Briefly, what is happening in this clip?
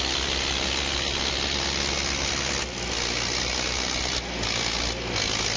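Tractor diesel engine running steadily and loudly.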